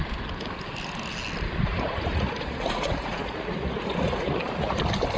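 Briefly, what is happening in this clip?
Small sea waves washing and foaming against a rocky shore, with wind rumbling on the microphone.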